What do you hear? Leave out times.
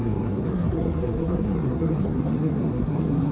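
Steady in-flight cabin noise of an Airbus A320neo heard from a window seat: an unbroken low rumble of engines and airflow, with no change in pitch or level.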